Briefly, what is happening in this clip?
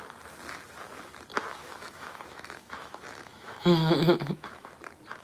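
Close-up crunching and chewing of baked cornstarch chunks in the mouth: a steady run of small crackles.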